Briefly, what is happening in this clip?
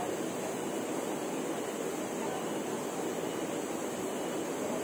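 Small waterfall pouring into a rock pool: a steady, even rush of water. A continuous high cicada drone sits above it.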